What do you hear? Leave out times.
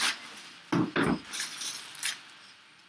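Clear plastic wrap being pulled off a cardboard box.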